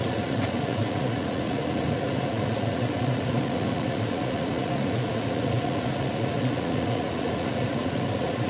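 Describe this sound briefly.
Chicken pieces sizzling in sauce in a pan on a gas stove, steady throughout, over a constant low hum and a few faint clicks.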